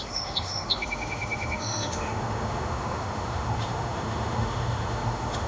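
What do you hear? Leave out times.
Outdoor field ambience.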